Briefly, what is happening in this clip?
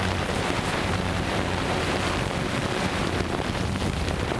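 Quadcopter drone's motors and propellers humming steadily, heard from the drone's own onboard camera, with a rush of wind over the microphone.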